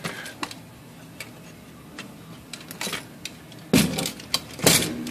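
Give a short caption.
Portable Royal typewriter's carriage being moved back and forth by hand: sharp clicks and knocks.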